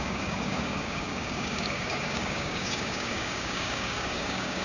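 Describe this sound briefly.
Kobelco SK200 hydraulic excavator's diesel engine running steadily under load as it digs and swings.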